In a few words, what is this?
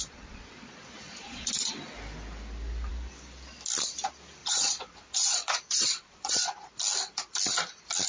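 ratchet wrench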